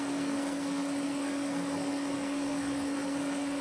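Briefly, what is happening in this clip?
CNC plate drilling machine running through a drilling cycle: a steady, loud motor hum with a strong low tone and a weaker higher one over a whirring noise.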